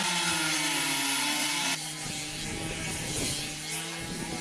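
Chainsaw running at high revs while carving a wooden stump. About two seconds in, the sound cuts to a second chainsaw carving, a little quieter, with its own steady engine note.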